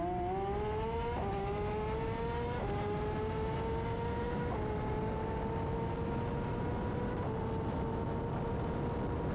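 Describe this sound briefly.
Sport bike engine pulled hard in a roll race.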